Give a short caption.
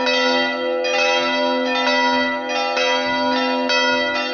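Church bells ringing a full peal before the service.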